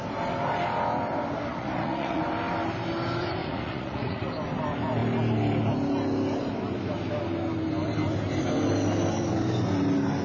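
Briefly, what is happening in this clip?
Racing cars' engines running hard as several cars lap the circuit. The pitch rises and falls again and again as they accelerate, change gear and pass.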